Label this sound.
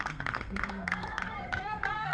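softball bat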